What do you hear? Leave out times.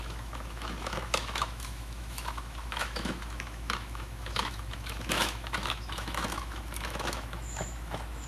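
Siberian huskies chewing and licking ice cubes in a plastic kiddie pool: irregular crunching and clicking of ice, over a steady low hum.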